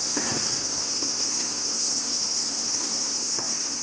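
Steady, high-pitched chorus of insects buzzing.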